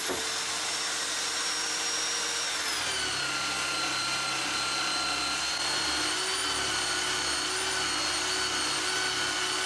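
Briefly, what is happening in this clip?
Abrasive paper rubbed by hand in quick back-and-forth strokes along a steel cleaver blade.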